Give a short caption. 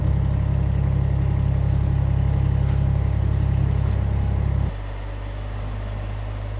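A diesel engine idling steadily.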